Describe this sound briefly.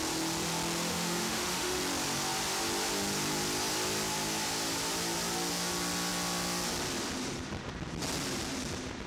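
BMW S62B50 4.9-litre V8 at full throttle on a hub dyno, its note climbing steadily through the revs in a power run.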